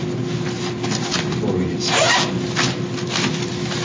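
Someone handling things at a lectern: a few short rustles and scrapes, the loudest a longer zip-like swish about two seconds in, over a steady low room hum.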